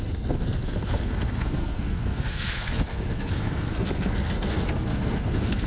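Wind rushing over the microphone with a steady low rumble and frequent small clicks and knocks, as a mountain bike rides fast down a rough dirt singletrack. A brief hiss comes about two seconds in.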